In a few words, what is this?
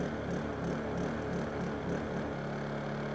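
generator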